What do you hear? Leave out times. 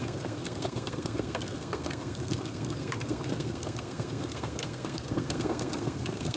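Sparse, irregular light taps and clicks of a MacBook Air laptop's keys and trackpad, over a steady low background hum.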